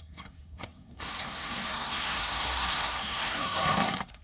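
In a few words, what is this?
rattle gun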